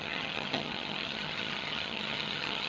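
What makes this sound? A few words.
frying fish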